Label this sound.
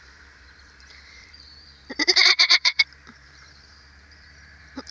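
sheep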